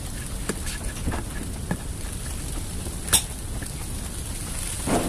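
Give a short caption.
Silicone spatula flipping mini pancakes on a nonstick pan: faint scrapes and taps.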